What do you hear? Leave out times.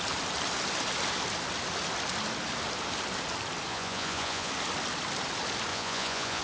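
Small stream's water rushing steadily, an even wash of running-water noise.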